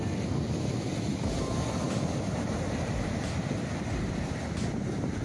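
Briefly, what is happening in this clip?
Ocean surf breaking and washing up the sand, with wind buffeting the microphone and making a steady low rumble.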